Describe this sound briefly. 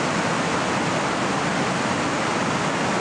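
A river's rushing water, a steady, even roar with no breaks.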